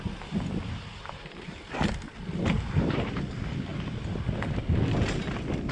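Trek Slash full-suspension mountain bike descending a rough dirt trail at speed: tyres rumbling over the ground, with wind buffeting the microphone. Sharp knocks and rattles from the bike over rocks and roots come several times.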